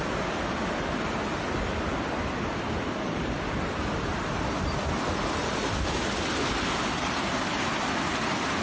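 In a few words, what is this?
river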